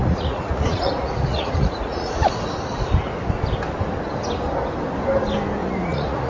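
Cat yowling during a standoff before a fight: a faint, low, drawn-out yowl that falls in pitch about four and a half to five and a half seconds in. Small birds chirp repeatedly over a steady outdoor background hiss.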